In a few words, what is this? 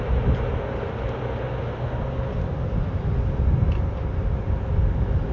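excavator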